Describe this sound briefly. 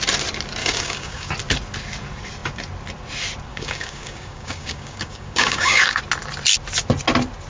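Hands working a sheet of carbon-fibre-pattern vinyl and its paper backing on a plastic cutting mat.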